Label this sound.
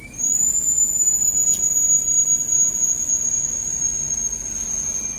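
engine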